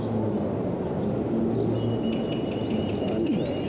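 Outdoor background noise: a steady low rumble with a hum that comes and goes, and in the second half a thin, steady high whistle that ends in a rising sweep.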